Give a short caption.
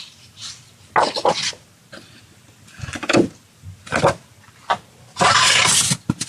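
Sheets of patterned scrapbooking paper being lifted, turned over and laid down one after another: a series of short paper rustles and swishes with quiet gaps between them.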